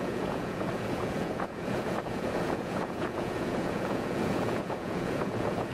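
Steady road and wind noise of a car on the move, with a few faint ticks.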